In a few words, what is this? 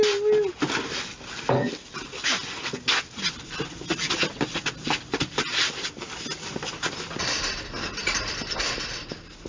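scuffle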